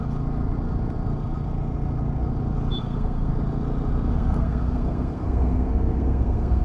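Motorcycle engine running steadily while riding, over road noise, its low note shifting slightly about five and a half seconds in. A short high chirp sounds about two and a half seconds in.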